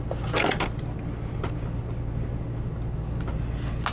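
Trading cards handled and set down on a card mat: a short cluster of light clicks and rustles about half a second in, then a few faint ticks, over a steady low hum.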